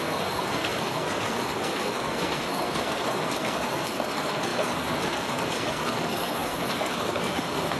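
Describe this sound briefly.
Corrugated-box flexo printer-slotter folder-gluer running in production: a steady, dense mechanical clatter of the machine feeding and folding printed board sheets, with no pauses.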